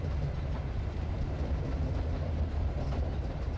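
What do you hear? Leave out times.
Long Babaranjang coal train of empty hopper wagons rolling past on curved track: a loud, steady rumble of steel wheels on the rails that does not let up.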